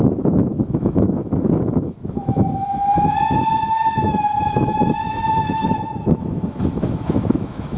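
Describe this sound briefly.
Px29-1704 narrow-gauge steam locomotive working a passenger train past at close range, its exhaust beating steadily.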